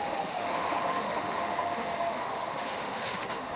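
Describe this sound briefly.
Articulated city bus pulling away from the stop.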